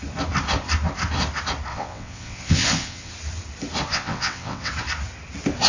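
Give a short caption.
Coin scratching the latex coating off a scratch-off lottery ticket: faint, quick scraping strokes in short bursts with brief pauses between them.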